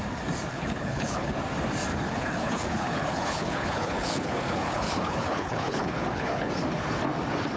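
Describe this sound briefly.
Somerset & Dorset 7F 2-8-0 steam locomotive and its coaches running slowly into the platform.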